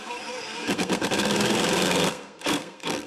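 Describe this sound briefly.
Cordless drill/driver whirring as it drives screws through a metal drawer slide into a wooden drawer side.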